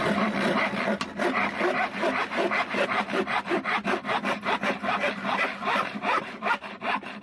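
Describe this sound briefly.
Bahco PrizeCut universal hand saw (7/8 TPI, 19-inch) cutting across a softwood board with fast, even back-and-forth strokes.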